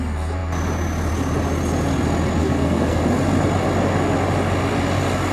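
Small foam RC plane's electric motor and propeller running, with a thin whine that slowly rises in pitch as the plane speeds up rolling along a rough concrete strip.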